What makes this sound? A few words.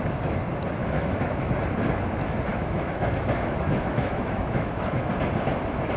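train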